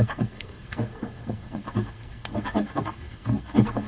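A coin scraping the coating off a scratch-off lottery ticket in faint, short, irregular strokes.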